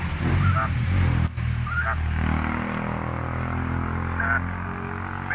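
Domestic geese honking in short single calls, about five, the loudest just after the start. A steady low hum runs underneath.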